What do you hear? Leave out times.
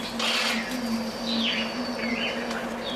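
Rapid bird-like chirping in quick runs of short falling calls.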